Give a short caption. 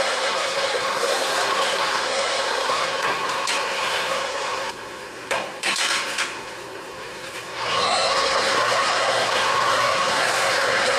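Convection oven fan running with a steady hum, broken by a few light metallic clanks of baking trays being slid onto the oven racks.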